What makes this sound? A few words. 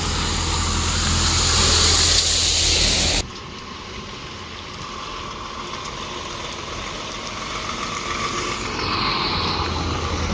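truck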